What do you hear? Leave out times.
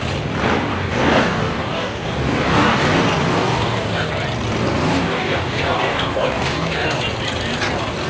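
A hot rod engine running, its pitch wavering up and down.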